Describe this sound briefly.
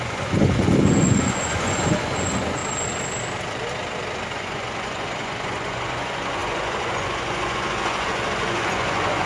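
Vehicle engine running steadily, heard from inside a utility vehicle's cab.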